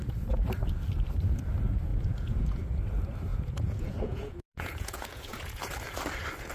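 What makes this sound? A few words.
footsteps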